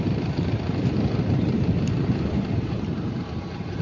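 Steady low rumble of a two-wheeler riding along a street, its engine and the wind on the microphone mixed together.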